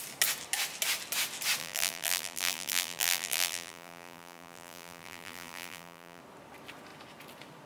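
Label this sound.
plastic wrap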